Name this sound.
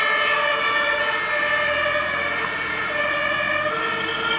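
siren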